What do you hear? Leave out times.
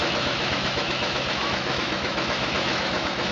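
Keck-Gonnerman steam traction engine running under belt load, driving a sawmill, a steady mechanical din.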